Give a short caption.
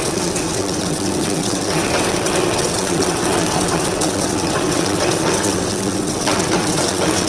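Automatic form-fill-seal pouch packing machine running, a dense steady mechanical noise over a constant low hum.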